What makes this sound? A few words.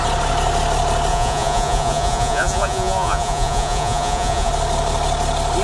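diesel engine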